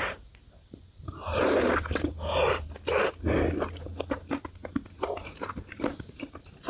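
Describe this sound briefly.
Close-miked mukbang eating of jjambbong.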